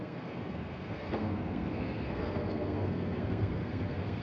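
Liebherr 974 demolition excavator's 400 kW diesel engine running under load while its demolition tool grinds and tears at steel tank plate, with continuous metal-on-metal scraping and clanking and a few short squeals.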